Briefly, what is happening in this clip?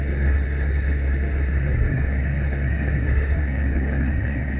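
Fire ladder truck's engine running with a steady low drone while it powers the aerial ladder's hydraulics as the ladder swings around.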